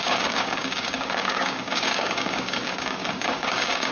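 Vinyl LP surface noise: a steady run of crackles and small pops over a faint hiss as the stylus rides the lead-in groove before the first track begins.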